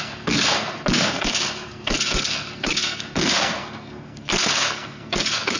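About a dozen blank shots from WWII-era rifles, fired one at a time at irregular intervals, each sharp crack followed by a short echoing tail.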